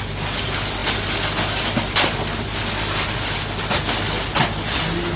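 A few short rustles and knocks as cloth garments are handled and moved on a wooden counter, over a steady low room hum; the two loudest come about one and a half and three and a half seconds in.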